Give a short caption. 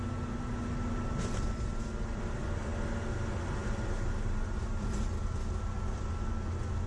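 Inside a moving double-decker bus.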